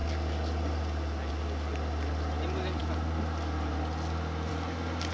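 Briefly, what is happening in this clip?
Bus engine running with a steady low drone as the bus drives slowly through shallow river water.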